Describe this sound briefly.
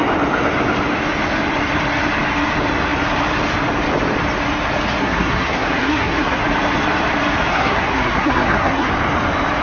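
Freight train of container and steel wagons rolling past close by, with a steady rumble of wheels on rail.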